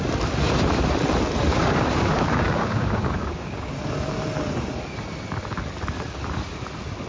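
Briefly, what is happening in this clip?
Wind rushing over the microphone of a motorcycle riding along a wet road, with the bike's running and road noise under it, swelling and easing in several waves.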